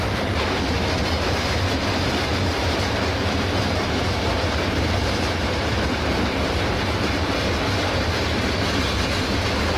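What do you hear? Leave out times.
Freight train of gas tank wagons rolling past, a steady loud rumble of steel wheels on the rails.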